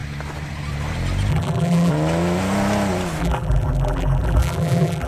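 Jeep Wrangler engine revving twice as its tires spin in deep snow, fighting for traction. The first rev rises and falls over about two seconds; the second is shorter and cuts off suddenly about four and a half seconds in.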